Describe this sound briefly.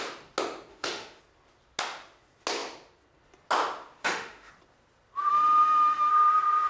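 Small motor-driven propellers on a kinetic wall object.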